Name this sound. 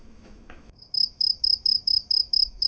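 cricket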